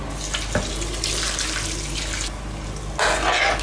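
Boiling water poured from an electric kettle onto a bowl of chopped nettle and ground elder leaves, a steady soft splashing, with a short louder burst of noise near the end.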